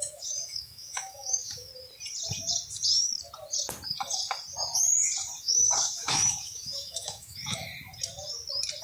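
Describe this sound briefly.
Small birds chirping and twittering, faint and high-pitched, with a few scattered sharp clicks and knocks.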